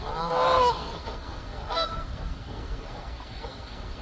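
Geese honking: one drawn-out honk in the first second, the loudest sound, then a shorter call about two seconds in, over a low background rumble.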